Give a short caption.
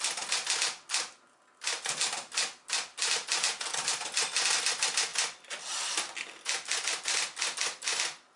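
A 1964 Sears Electric 12, a variant of Smith-Corona's 5TE electric portable typewriter, being typed on.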